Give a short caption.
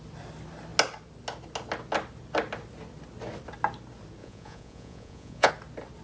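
Screws, washers and a metal monitor-mount bracket clicking and tapping against the back of a monitor as they are fitted by hand.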